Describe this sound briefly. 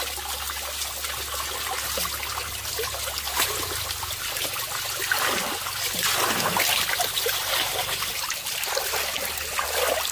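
Water trickling and splashing, broken by many short splashes and small knocks.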